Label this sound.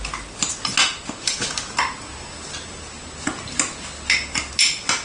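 spoon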